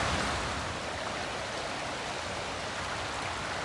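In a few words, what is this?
stream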